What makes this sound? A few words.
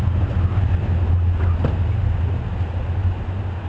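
wooden box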